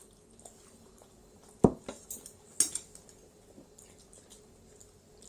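Tableware clinking during a meal: plates and cutlery knocking on the table, with one sharp knock about two seconds in and a couple of lighter clicks a second later.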